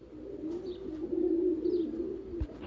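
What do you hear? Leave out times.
Domestic pigeons cooing: several drawn-out low coos in a row, with faint high chirps and a few sharp clicks in between.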